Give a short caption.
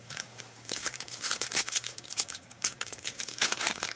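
Foil-lined trading card pack being torn open and crinkled.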